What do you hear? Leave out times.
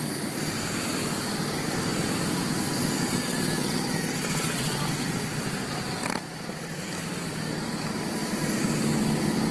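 A long column of cruiser and touring motorcycles, Harley-Davidsons among them, riding past one after another, their engines running steadily and swelling a little as each group goes by.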